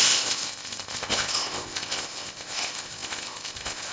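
Dry Oreo O's cereal poured from its plastic bag into a ceramic bowl: a dense, rattling clatter of small pieces hitting the bowl and each other, loudest at first and easing off as the pour goes on.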